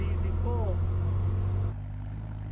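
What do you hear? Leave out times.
Engine of a tracked Bombi snow vehicle running as it tows a Jeep through snow on a rope. It is heard in a string of short clips that cut off suddenly, the loudness jumping at each cut.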